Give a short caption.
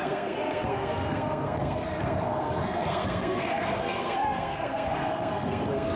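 Indoor youth basketball game in a large echoing gym: a ball bouncing on the hardwood court over steady chatter from spectators.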